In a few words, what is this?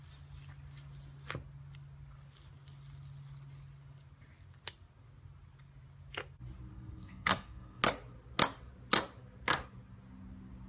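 slime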